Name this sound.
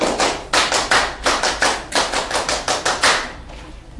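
clapping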